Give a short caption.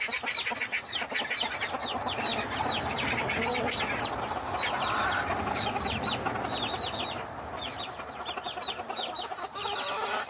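A flock of silkie chickens clucking and chattering continuously, many birds calling at once.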